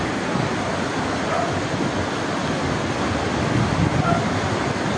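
Muddy floodwater of a flash flood rushing through a town's streets: a loud, steady rush of water.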